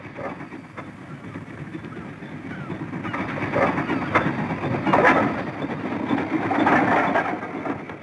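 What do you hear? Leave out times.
Steam tram train running past.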